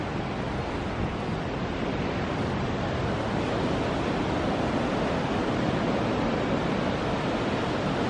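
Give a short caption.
Pacific Ocean surf: waves breaking and washing up a beach in a steady rush, with wind on the microphone.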